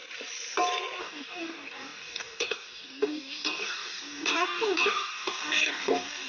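Metal spatula stirring and scraping chicken in a metal pot over a wood fire, with irregular clinks and knocks against the pot and a light sizzle of the frying food.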